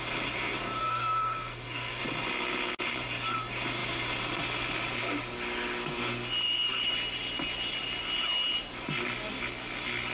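The AM radio of a five-tube General Electric C-411 radio phonograph is being tuned across the broadcast band. Snatches of stations and voices come and go between short whistling tones and static, over a steady low hum.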